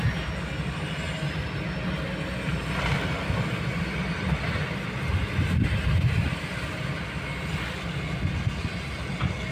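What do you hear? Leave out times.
Diesel engine of a long-reach Kobelco excavator running as it digs, heard from a distance.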